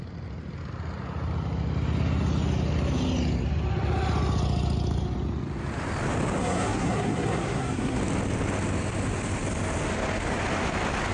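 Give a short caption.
Old Harley-Davidson motorcycles passing by, their engines running and the sound rising and falling as each bike goes past.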